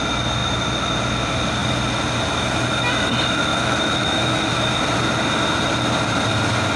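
Heavy truck's diesel engine running steadily under load as it climbs, a low drone that slowly grows louder.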